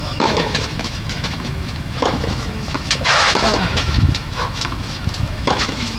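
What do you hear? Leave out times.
Tennis rally.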